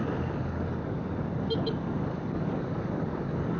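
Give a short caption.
Steady road and wind rush from riding along on a motorcycle.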